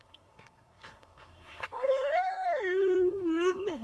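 A person's voice making one long, high ghostly 'woo' wail about halfway through, rising, then dropping lower and wavering before it breaks off. Faint footsteps before it.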